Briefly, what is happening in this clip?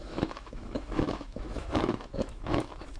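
Close-miked eating sounds.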